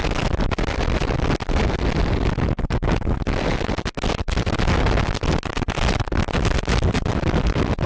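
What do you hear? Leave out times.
Loud, distorted wind noise buffeting the microphone of a camera on a moving motorcycle.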